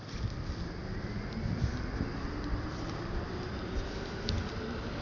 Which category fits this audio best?
Soundscapes > Urban